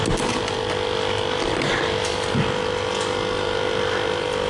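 A steady mechanical hum with several thin steady tones, broken by a few short knocks and clicks near the start and about two seconds in.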